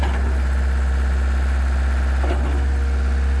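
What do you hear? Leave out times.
Gehl 5635DX skid steer loader's engine running steadily just after start-up, while its loader arms lift and lower the bucket. A few short knocks and clunks sound over the engine.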